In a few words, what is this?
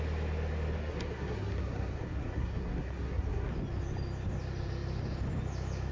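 boat engine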